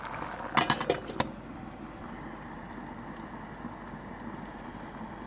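Pot of rice boiling on a gas stove burner: a quick cluster of metallic clinks about a second in, then a steady hiss of the burner flame and bubbling water.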